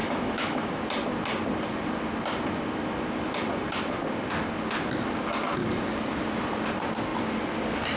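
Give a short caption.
A run of irregular sharp clicks from a monitor's front-panel buttons, pressed to step through its on-screen menu and raise the green gain during colour calibration. There are about twenty clicks.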